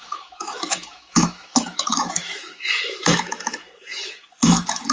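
Typing on a computer keyboard: a run of faint key clicks, with a few louder keystrokes among them.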